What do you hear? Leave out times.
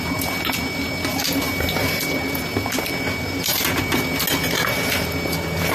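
Close-up eating noises.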